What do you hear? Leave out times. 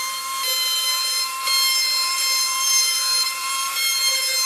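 Table-mounted router running at speed with a steady high-pitched whine and hiss as its bearing-guided trim bit cuts the inside edge of a segmented wooden ring.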